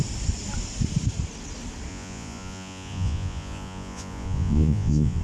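Outdoor ambience with irregular low rumbling from wind buffeting a handheld phone's microphone, gusting near the start and again in the second half, quieter about one and a half to two and a half seconds in.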